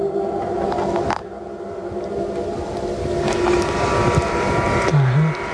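A low, droning background score of held, overlapping tones, with a short swoosh just over a second in.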